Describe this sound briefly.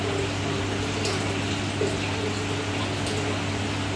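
Aquarium filter or pump running: a steady low hum under continuous bubbling and trickling of water in the tank.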